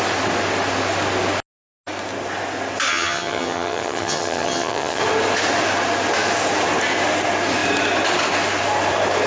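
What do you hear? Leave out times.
Indoor ambience of an underground station reached by escalator: a steady low hum under indistinct voices, scattered clicks and footsteps, in a reverberant hall.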